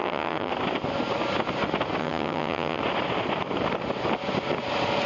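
Motor cruiser running at speed: a steady rush of wind and water, with wind buffeting the microphone and the engine's drone underneath, coming through more plainly near the end.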